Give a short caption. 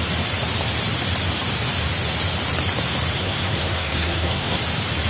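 Steady hiss of rain falling in tropical forest.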